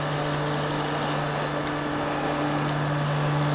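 A steady low hum with faint hiss, electrical in character, like mains hum or equipment noise picked up by the recording.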